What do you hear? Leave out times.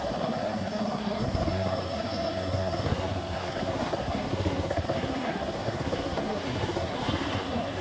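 Helicopter hovering close overhead with a load on its long line, its rotor and engine running steadily and loudly.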